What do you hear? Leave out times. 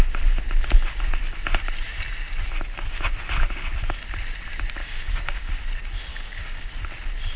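Mountain bike riding fast over a bumpy overgrown trail: a steady low rumble of wind and jolting, with many small knocks and rattles from the bike and tall grass and plants swishing against it.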